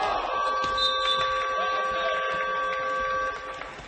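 Basketball scoreboard buzzer sounding a steady, loud multi-tone blare for about three seconds as the game clock runs out, marking the end of the period. It stops abruptly near the end.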